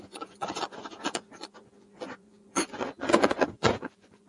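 Orange rubber mallet knocking on the wooden cart frame and its metal bracket, a quick run of blows loudest about three to four seconds in, among the clatter of a wrench and other hand tools being handled and set down.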